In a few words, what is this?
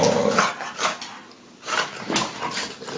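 dog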